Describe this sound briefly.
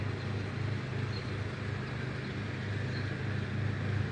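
Steady low mechanical hum, like a motor or engine running without change, under a faint hiss of outdoor background noise.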